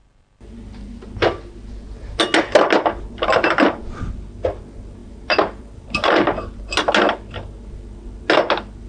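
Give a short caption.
Glasses, bottles and other bar items being handled behind a bar.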